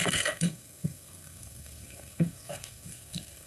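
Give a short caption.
Close-up chewing and biting into pizza: irregular short mouth clicks and smacks.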